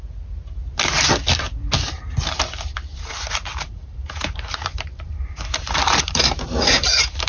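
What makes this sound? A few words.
plastic bag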